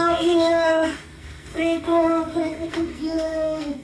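A young person singing a cappella, holding long notes in two phrases with a short pause between them.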